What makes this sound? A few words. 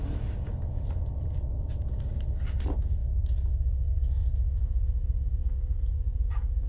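drone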